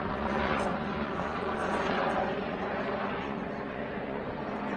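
Police Eurocopter EC145 helicopter circling overhead. Its rotor and engines give a steady drone with a low hum that swells slightly and eases as it turns.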